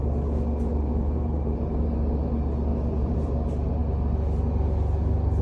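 Street traffic: a steady low rumble of vehicles with a constant engine hum.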